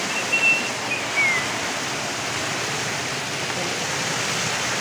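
Water rushing steadily over a concrete weir, a continuous hiss of falling water. A few short, high whistle-like notes sound in the first second and a half.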